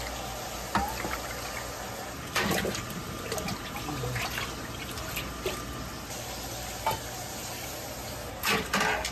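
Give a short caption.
Busy restaurant-kitchen cooking sounds: a steady hiss with frequent sharp clinks and clatters of metal pots and utensils.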